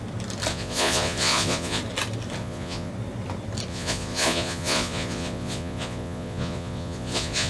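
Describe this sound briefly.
Plastic-foil trading card pack wrappers crinkling and tearing as baseball card packs are ripped open one after another.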